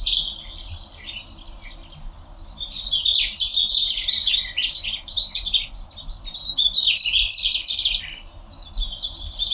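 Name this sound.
bird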